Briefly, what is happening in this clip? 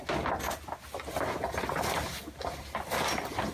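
Stiff, reflective-lined grow-tent fabric rustling and crinkling in irregular bursts as the cover is pulled and worked down over the tent's pole frame.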